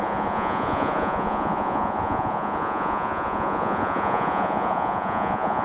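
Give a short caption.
Steady dual-carriageway traffic noise: tyre roar from cars, vans and lorries passing at speed, swelling each time a vehicle goes by, several times over.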